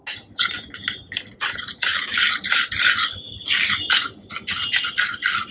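Metal spoon scraping and stirring in a small stainless steel bowl, working roasted chickpea flour and water into a paste and breaking up the lumps, in quick, irregular strokes.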